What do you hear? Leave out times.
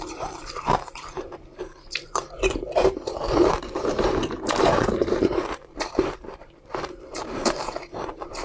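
Close-up crunching and chewing of hard, frost-coated blue balls, bitten into one at a time: clusters of crisp cracks with short pauses between mouthfuls.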